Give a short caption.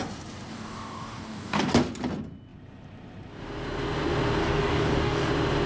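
Tractor engine running steadily with a Gehl 1475 round baler working behind it, louder in two long stretches. Several sharp clicks or knocks cut in between.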